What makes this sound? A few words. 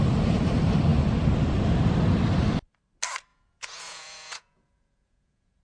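rain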